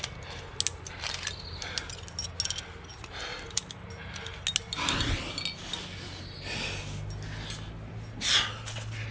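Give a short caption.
Trad climbing rack of cams and carabiners clinking and jingling on a climber's harness as he moves up a granite crack, with scrapes of hands and shoes on the rock.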